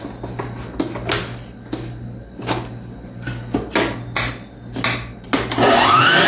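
Clicks and knocks as the whisk is fitted and the head of an Arno stand mixer is lowered into place. About five and a half seconds in, the mixer's motor starts with a rising whine that settles into a steady run at its lowest speed, beating margarine and sugar.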